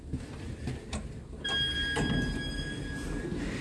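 An Evans passenger lift's chime rings once about one and a half seconds in: a single bell-like tone that holds and fades over about two seconds. A few short clicks come before it, over a low rumble.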